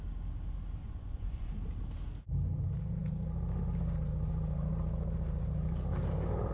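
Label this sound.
SUV engine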